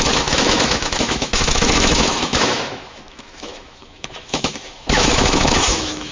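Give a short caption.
A man yelling briefly.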